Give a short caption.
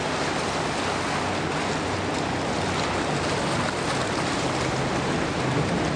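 Steady loud rush of whitewater rapids. Underneath it.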